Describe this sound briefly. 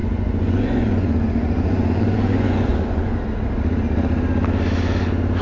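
Yamaha Ténéré 700's parallel-twin engine running at low revs on its stock exhaust while ridden slowly in traffic, the revs rising gently a couple of times.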